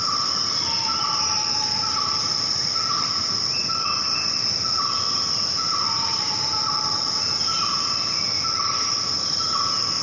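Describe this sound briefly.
Steady, high-pitched chorus of forest insects, with bird calls over it.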